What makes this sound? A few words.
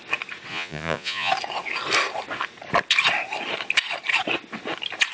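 ice chewing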